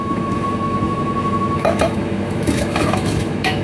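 Steel kitchenware clinking and knocking as watermelon pieces go from a steel bowl into a stainless-steel blender jar: two sharp metal clinks about two seconds in, then a few lighter knocks.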